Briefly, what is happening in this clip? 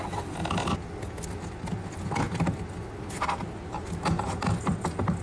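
A kitchen utensil clicking, knocking and scraping against a nonstick frying pan as caramel-glazed turon (banana spring rolls) are turned over. The clicks are irregular.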